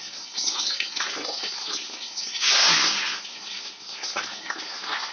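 Water sloshing and splashing in a plastic tub as a plastic dipper scoops and pours it, with one loud splash about two and a half seconds in.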